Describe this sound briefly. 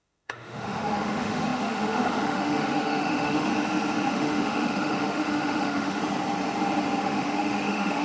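Ridgid 6.5-horsepower wet/dry shop vac running steadily, pulling air through the original Dust Deputy cyclone separator and hose during an airflow test.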